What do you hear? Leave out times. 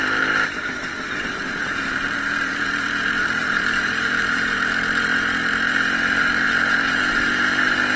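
Motorcycle engine running under way.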